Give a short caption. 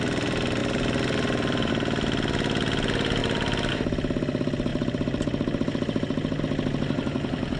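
Kubota two-wheel walking tractor's single-cylinder diesel engine chugging steadily as it pulls a loaded trailer through a muddy field, its note shifting several times as the throttle and load change.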